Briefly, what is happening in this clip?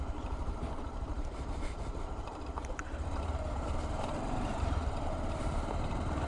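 Motorcycle ridden slowly over a rough gravel dirt track.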